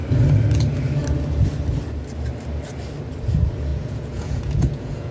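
Stack of Topps baseball cards being flipped through by hand: card stock sliding and rubbing against the stack, with a few faint clicks as cards are moved to the back.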